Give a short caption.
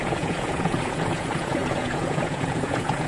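Water in a small ditch running and trickling over stones.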